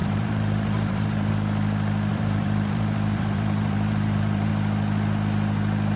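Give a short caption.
Diesel generator set started by its electric starter.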